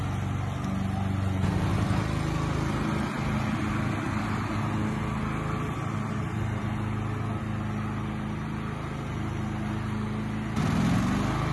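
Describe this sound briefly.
Honda GCV530 V-twin engine of a Stiga Estate Special ride-on lawn tractor running steadily under load while mowing grass.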